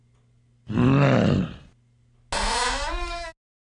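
A deep, growling grunt about a second in, its pitch rising and then falling, followed by a shorter, higher-pitched vocal sound about two and a half seconds in.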